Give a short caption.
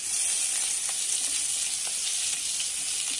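Finely chopped onions hitting hot mustard oil in a kadhai.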